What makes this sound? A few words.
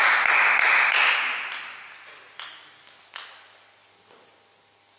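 table tennis ball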